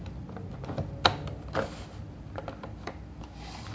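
Plastic set squares being slid and set down on a drawing board: light scraping and small clicks, with one sharper click a little over a second in.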